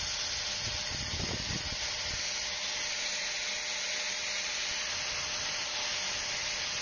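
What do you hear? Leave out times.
Angle grinder fitted with a finishing disc running against carved wood.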